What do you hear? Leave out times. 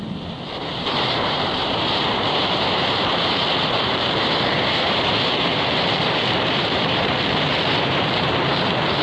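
A low rumble fades out.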